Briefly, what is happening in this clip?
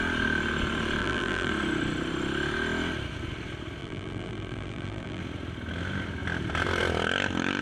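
Honda TRX450 quad's single-cylinder four-stroke engine running on the trail, heard from on board, revving up and down with rattling from the machine.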